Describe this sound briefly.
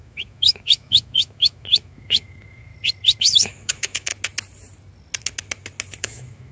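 Bird chirping: short, sharp, rising chirps in irregular runs.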